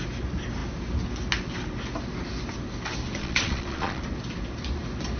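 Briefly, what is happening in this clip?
Felt-tip marker writing on paper: short scratchy strokes come at irregular intervals as characters are written, over a low steady room hum.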